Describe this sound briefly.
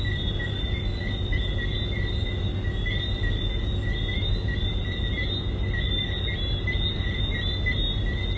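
Chorus of many small frogs calling steadily, their high chirps overlapping into a continuous high-pitched trill at two pitches, over a low steady hum.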